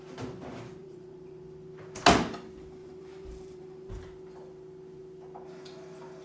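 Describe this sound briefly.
Kitchen handling sounds over a steady low hum: a series of sharp knocks and clunks.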